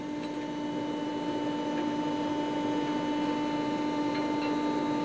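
Steady electric machinery hum in a train maintenance workshop: one constant low tone with a fainter higher one over a noisy background, and a couple of faint ticks.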